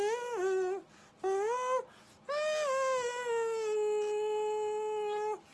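A man's wordless, high-pitched falsetto voice: two short notes stepping down, a short rising note, then one long note held steady for about three seconds.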